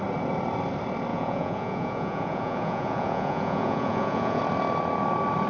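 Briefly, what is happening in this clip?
MD 520N NOTAR helicopter running steadily overhead.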